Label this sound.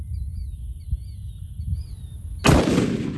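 rifle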